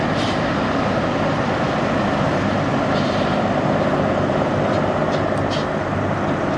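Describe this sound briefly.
Semi-truck diesel engines running steadily as tractor-trailers drive slowly past, with a few short hisses.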